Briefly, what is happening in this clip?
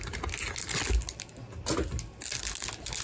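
Clear plastic wrap crinkling and tearing as a trading-card hanger box is opened and the cellophane-bagged stack of cards is pulled out, an irregular run of crackles with a few light knocks.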